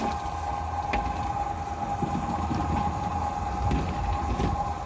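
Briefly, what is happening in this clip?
Fishing boat's engine and line hauler running, a steady mid-pitched whine over a low rumble, with scattered knocks and clatter of gear on deck.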